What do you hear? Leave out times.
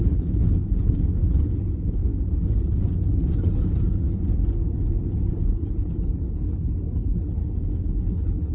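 Steady low rumble of a vehicle driving on a gravel road, heard from inside the cabin: tyre and engine noise.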